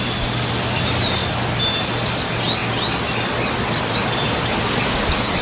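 Small birds chirping and twittering over a steady hiss of wind, with a few low thumps near the end.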